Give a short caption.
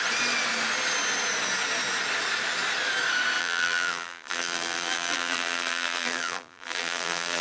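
Cordless drill driving a 9 mm stainless-steel drill bit through a stainless steel sheet to enlarge a pilot hole.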